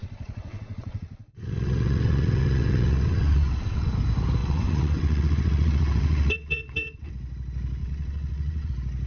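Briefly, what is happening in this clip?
Royal Enfield Continental GT 650 parallel-twin engine running through aftermarket Red Rooster exhausts, loud as the motorcycle pulls away and rides.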